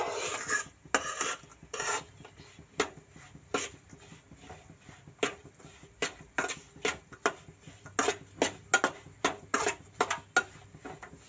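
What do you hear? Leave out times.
Metal spatula stirring dry semolina in a kadhai: many sharp clinks of the spatula striking the pan, with a few longer scraping sweeps through the grains. This is the rava being dry-roasted for upma.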